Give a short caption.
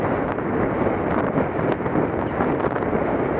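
Wind buffeting the microphone of a camera riding on a moving vehicle: a steady rushing noise.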